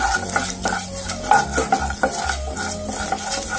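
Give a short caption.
Sesame oil frying urad dal and mustard seeds in a nonstick pan, sizzling with frequent short crackles, while a wooden spatula stirs the tempering.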